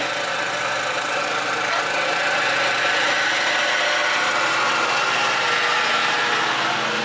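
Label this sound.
engine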